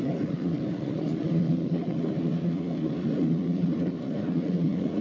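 Diesel multiple unit's engine running steadily under power with the rumble of wheels on rails, heard from inside the driver's cab.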